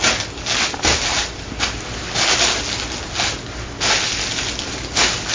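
Plastic bubble wrap crinkling and popping under a small child's bare feet: irregular, scattered sharp pops and crackles as he steps along it.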